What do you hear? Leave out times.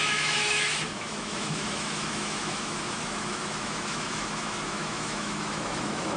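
Large circular head saw of a sawmill cutting lengthwise through a log, over the steady hum of the mill's drive.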